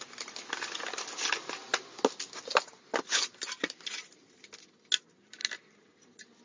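Irregular clicks, knocks and light rattles of metal parts and tools being handled on a workbench while a cut-off saw's motor housing is reassembled. They come thick and fast for about five seconds, then turn sparse.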